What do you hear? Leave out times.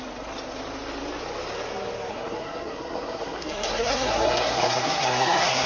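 MTZ 820.2 tractor's four-cylinder diesel engine running steadily under ploughing load.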